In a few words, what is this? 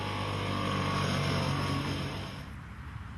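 car engine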